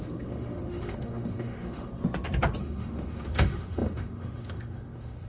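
A door being opened and let shut, a few sharp clicks and knocks about halfway through, the loudest near the middle, over a steady low hum.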